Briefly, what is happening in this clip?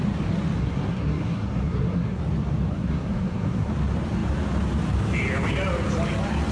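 A pack of racing karts circulating together at pace speed, their small engines blending into one steady drone.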